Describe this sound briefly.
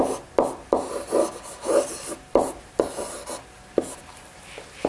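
A pen writing by hand on paper: a string of short scratching strokes and sharp taps as a word is written out.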